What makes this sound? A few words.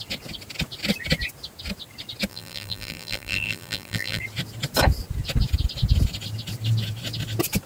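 clicks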